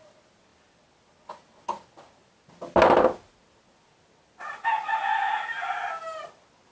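A loud knock about two and a half seconds in, after a couple of light clicks, then a rooster crows once, a call of about two seconds that falls in pitch at the end.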